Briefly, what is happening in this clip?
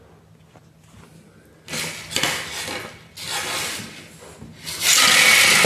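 A Fila Brasileiro puppy tugging at a towel and a plastic bag on a tiled floor.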